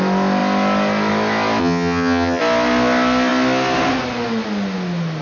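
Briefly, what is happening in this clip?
Honda K24 inline-four engine making a full-throttle dyno pull with its intake cam timing set at 10 degrees.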